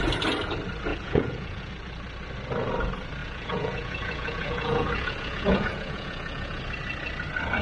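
Land Rover Discovery 2's TD5 five-cylinder turbodiesel running at low revs as the truck crawls up a rock step, with two sharp knocks, one about a second in and another a few seconds later.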